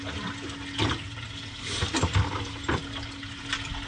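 Sea water sloshing against the hull of a drifting fishing boat, under a steady low hum, with a few sharp knocks and clicks, the loudest about two and a half seconds in.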